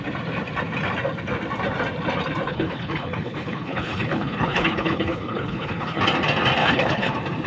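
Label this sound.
excavator engine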